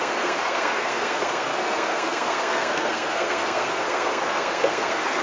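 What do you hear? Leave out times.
Small rocky stream rushing and splashing over stones in a little cascade, a steady even rush of water.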